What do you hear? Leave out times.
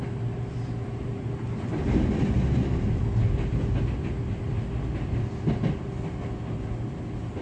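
Hankyu 7000 series electric train running, heard from inside the car: a steady wheel-and-rail rumble with occasional clacks over rail joints. A traction-motor whine holds steady.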